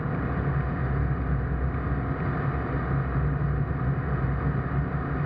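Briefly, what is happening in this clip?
ICP Bingo ultralight's engine and propeller droning steadily in cruise flight, heard loud from inside the cockpit.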